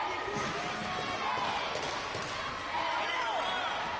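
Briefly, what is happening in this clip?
Voices calling out in a large hall over a taekwondo sparring bout, with scattered thuds of kicks and feet on the mat.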